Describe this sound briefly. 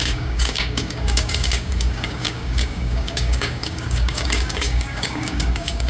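Thin plastic drink bottle held and shifted in the hands, giving faint, irregular crackles and clicks over a low steady hum.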